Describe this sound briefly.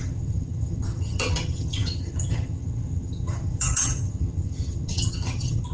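Dye stock poured from a glass jar into a stockpot of water and stirred in: liquid sloshing and dripping.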